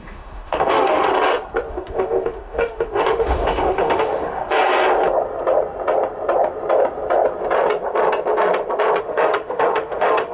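Handheld fetal Doppler picking up an unborn baby's heartbeat: a few loud scraping swishes as the probe is placed and moved over the belly, then from about halfway through a rapid, regular whooshing pulse of about two and a half beats a second. The midwife finds the heartbeat normal.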